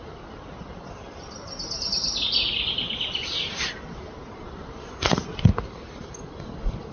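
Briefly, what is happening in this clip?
Bird calls.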